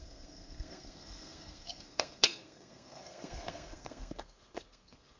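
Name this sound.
firecracker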